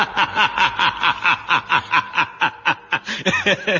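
A man laughing in a long, rapid string of short 'ha' bursts, about five a second, each one falling in pitch.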